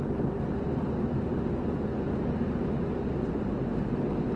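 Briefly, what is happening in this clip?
A car driving along a road: steady engine and road noise, with a few faint, short high ticks here and there.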